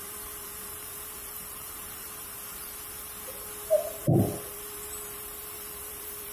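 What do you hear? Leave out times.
Steady single-pitched hum.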